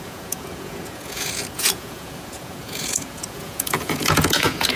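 Scissors snipping a dovetail notch into the end of a piece: a couple of isolated sharp snips, then a quick run of snips about four seconds in.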